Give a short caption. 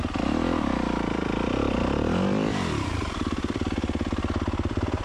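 Yamaha YZ250FX dirt bike's single-cylinder four-stroke engine revving up and down with repeated throttle changes while riding a trail.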